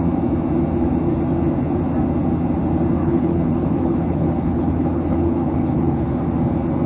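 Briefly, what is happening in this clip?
Steady cabin noise of a Boeing 737-800 in the air: the CFM56-7B engines and the rush of air over the fuselage heard from inside as an even, low drone that does not change.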